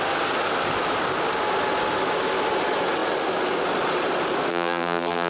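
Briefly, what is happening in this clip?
Diesel engines of large farm tractors and a wheel loader running under load while spreading and compacting chopped maize on a silage clamp.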